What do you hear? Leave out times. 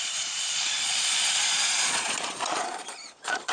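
HPI Savage Flux radio-controlled truck's brushless electric motor and drivetrain whining under hard throttle, running on a 4S LiPo. It comes in several loud stretches with quieter gaps between them.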